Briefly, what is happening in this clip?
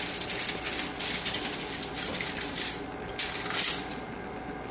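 Aluminium foil crinkling and crackling in quick bursts as raw pork rolls are handled and pressed down on a foil-lined tray.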